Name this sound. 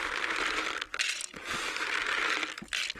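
peanuts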